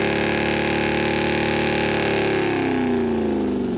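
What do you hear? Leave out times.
A Dodge Charger's 400 big-block V8 held at high revs through a smoky burnout.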